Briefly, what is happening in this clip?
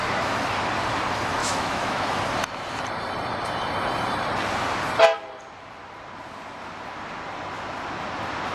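Steady hum of city traffic far below.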